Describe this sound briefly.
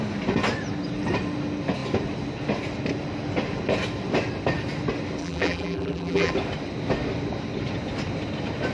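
Passenger train coaches rolling along the track, heard from an open coach door: a steady rumble with the wheels clicking over rail joints.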